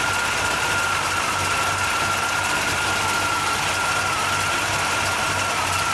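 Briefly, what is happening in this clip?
A 327 small-block V8 idling steadily in a 1957 Chevrolet station wagon, with a steady high-pitched whine over the engine note.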